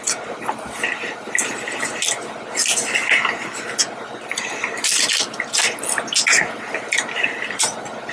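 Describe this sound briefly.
Close-up chewing of a soft yeast donut: the mouth working the dough, with frequent irregular short mouth clicks.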